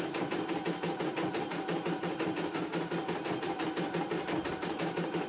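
CNY E900 computerised embroidery machine stitching, its needle bar striking in a rapid, even clatter of about eight strokes a second over the hum of its motor.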